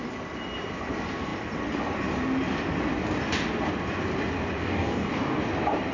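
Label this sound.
train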